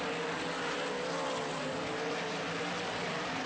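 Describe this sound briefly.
A pack of limited sprintcars racing on a dirt oval, their V8 engines running hard together. The engine notes rise and fall as the cars accelerate out of the turns and back off into them.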